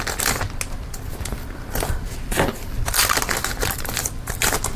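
Foil Pokémon booster pack wrapper crinkling in the hands and being torn open, a run of sharp crackles.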